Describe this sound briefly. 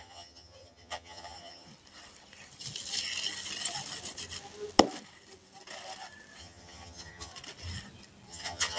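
Dry sand-cement lumps with small stones crumbled and crushed in bare hands: gritty crunching in waves, with grit and pebbles trickling down onto the pile.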